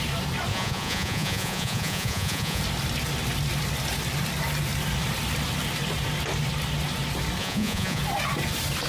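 Water boiling in a wok over a gas wok burner's steady rush, with splashing and dripping as a wire strainer basket of blanched food is lifted out and drains back into the wok. A few sharp metal clicks from the strainer and utensils about six and seven and a half seconds in.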